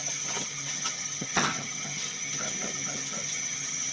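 Light clinks of a metal spoon against a ceramic bowl and plate: one right at the start, a sharper click about one and a half seconds in, then a few faint ticks, over a faint steady hum.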